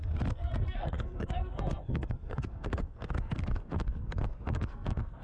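Quick, regular running footfalls on a dirt track with the knock and rattle of gear, picked up close by a body-worn camera on the running officer.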